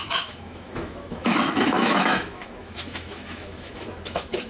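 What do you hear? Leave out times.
Eating at a table: noodles slurped.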